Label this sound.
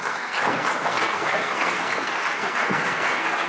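applause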